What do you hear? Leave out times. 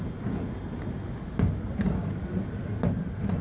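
Fireworks shells bursting in a series of sharp bangs.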